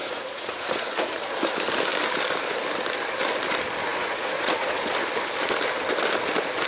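Rain falling on wet ground: a steady hiss with scattered drip ticks.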